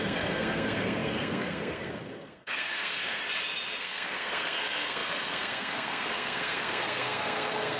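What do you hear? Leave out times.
CSX freight train cars rolling past, steel wheels running on the rails.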